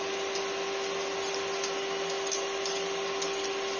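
Short, faint scraping strokes of a hand vegetable peeler taking the skin off a raw potato, over a louder steady hum that holds one tone.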